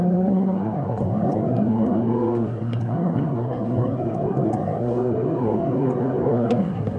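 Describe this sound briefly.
BMW M2 Competition's S55 twin-turbo straight-six accelerating hard, heard from inside the cabin.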